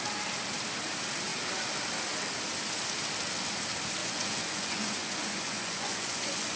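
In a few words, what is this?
rain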